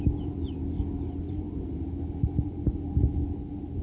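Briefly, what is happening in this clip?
Tractor engine running steadily at a distance as it pulls a rotary tiller through a wet paddy field, a low hum with a held tone.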